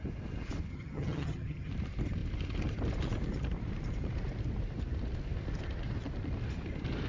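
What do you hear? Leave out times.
Wind buffeting the action camera's microphone as a YT Capra mountain bike rolls downhill over grass and gravel, with scattered clicks and rattles from the bike and tyres over bumps.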